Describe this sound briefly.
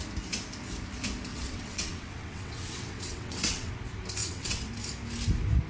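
Suspension of a homemade RC truck chassis worked by hand: quick runs of clicks and creaks from the aluminium frame, swing arms and coil-over shock absorbers, with a few dull knocks.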